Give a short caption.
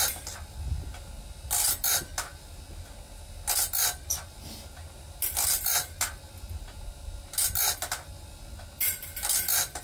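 Wood-Mizer BMS250 bandsaw blade sharpener grinding the blade's teeth.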